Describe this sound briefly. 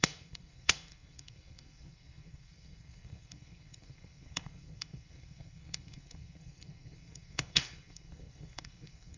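Wood fire crackling: irregular sharp pops and snaps, a few much louder than the rest, over a low, steady rush of burning flames.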